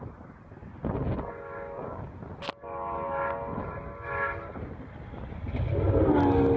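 Diesel locomotive's multi-chime air horn sounding long, long, short, long, the grade-crossing signal, as a passenger train approaches. The last long blast is the loudest and drops in pitch as the locomotive comes close, with engine rumble building under it.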